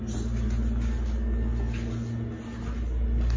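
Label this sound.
hum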